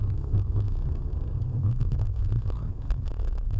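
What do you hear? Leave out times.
Car driving at low speed, heard inside the cabin through a dashcam microphone: a steady low engine and road rumble.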